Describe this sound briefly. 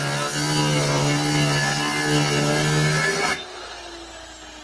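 Handheld electric circular saw cutting plywood sheet, its motor pitch wavering as the blade loads in the cut.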